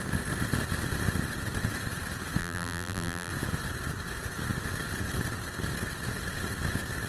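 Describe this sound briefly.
Motorcycle riding at steady highway speed: a Suzuki Bandit's engine running under a constant, gusting rush of wind on the microphone, with strong crosswind gusts buffeting the rider.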